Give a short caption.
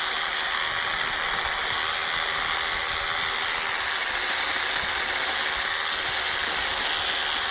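A steady mechanical drone like an engine running, with a constant low hum.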